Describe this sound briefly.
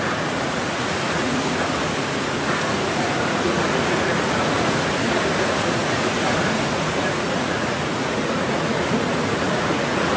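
Hurricane wind and wind-driven rain.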